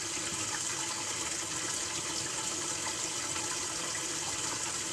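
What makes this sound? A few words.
water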